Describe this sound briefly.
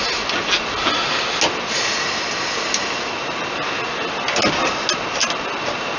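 Light, sharp clicks and ticks of small metal and plastic parts being handled and seated in a car's steering column: two spaced clicks.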